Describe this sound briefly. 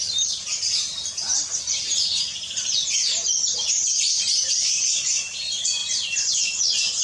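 A flock of small captive finches chirping and twittering, many short high-pitched calls overlapping without a break.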